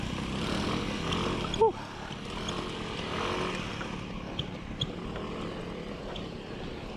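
Steady wind and road noise of a bicycle ride on a climb, with a short, sharp squeak that slides down in pitch about one and a half seconds in.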